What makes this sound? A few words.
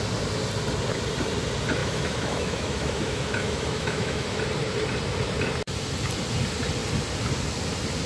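ambient noise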